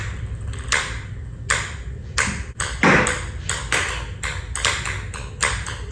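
Ping pong ball bouncing on a concrete floor and off a plywood wall: a string of light sharp clicks, coming quicker and closer together in the second half, with one louder knock about three seconds in.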